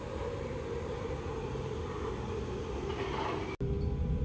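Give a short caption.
Nuremberg U-Bahn train pulling into an underground station: a steady rumble grows louder under a whine that falls slowly in pitch.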